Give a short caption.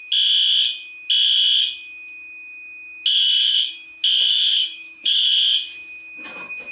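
A System Sensor P2R horn strobe on a Firelite MS-4 fire alarm panel sounds after a click from pulling a Resideo 5140MPS-1 pull station. It gives loud blasts in groups of three with a pause between each group.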